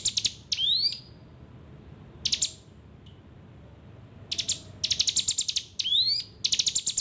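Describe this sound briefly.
Ciblek gunung, a prinia, calling.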